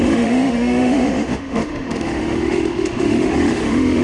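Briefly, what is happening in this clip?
Off-road dirt bike engine revving up and down as it is ridden, the pitch rising and falling without a break.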